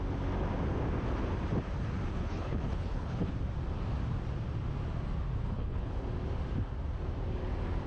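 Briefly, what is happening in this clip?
Motorbike engine running at road speed, its pitch shifting a little with the throttle, under steady wind rumble on the microphone and the sound of the surrounding street traffic.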